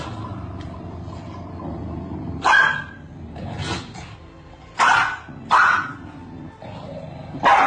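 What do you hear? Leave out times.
Corgis barking at each other.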